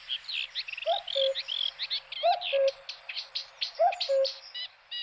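Several birds singing in a reedbed: a busy run of quick, varied high notes, with a lower two-note call, the first note sliding up and the second held, repeating about every one and a half seconds.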